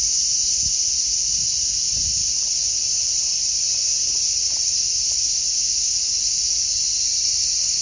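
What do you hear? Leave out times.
Summer cicadas droning in a steady, dense chorus, high-pitched and unbroken, with a few soft low bumps against the microphone mixed in.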